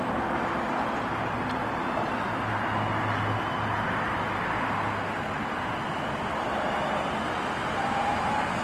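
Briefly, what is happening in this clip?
Electric multiple unit trains running, their traction motors whining in gliding pitches over a steady rolling rumble.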